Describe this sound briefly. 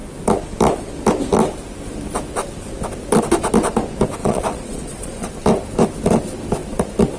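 Small paper blending stump rubbing pastel into Pastelmat, a run of short scratchy strokes.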